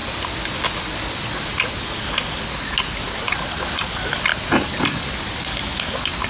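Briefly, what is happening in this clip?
Close-up eating sounds of a person chewing and biting roasted chicken with the fingers: a steady stream of short, sharp, irregular wet clicks and smacks from the mouth and the crisp skin, over a steady high hiss.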